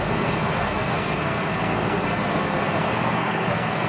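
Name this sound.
bus engine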